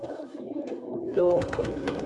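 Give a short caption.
A flock of domestic pigeons cooing together, their overlapping calls blending into a steady low drone.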